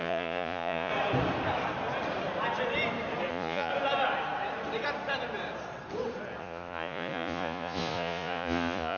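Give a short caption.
Indistinct voices of players talking across a large gym, with a few rubber dodgeballs bouncing on the hardwood floor.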